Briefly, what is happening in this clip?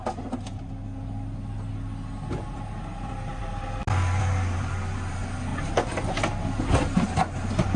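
Diesel engine of a Doosan DX60 mini excavator running steadily.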